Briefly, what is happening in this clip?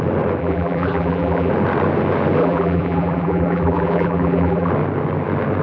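Steady drone of a propeller-driven plane's piston engine running, with a continuous low hum under a rushing noise.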